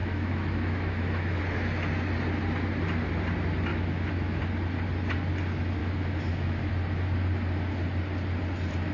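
Steady low hum of running machine-shop machinery, with a few faint clicks from metal parts being handled.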